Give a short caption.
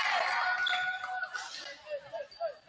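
Volleyball players' voices shouting and cheering together after a point.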